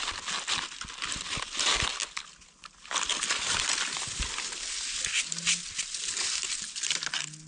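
Dry leaf litter rustling and crackling as gloved hands and a small knife dig a mushroom out of the forest floor, with scattered light clicks and scrapes of handling; the noise stops briefly about two and a half seconds in.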